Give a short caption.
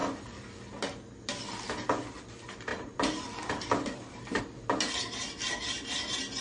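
A metal slotted spatula stirring a thick mutton and lentil stew in a large aluminium pot, clinking and scraping against the pot.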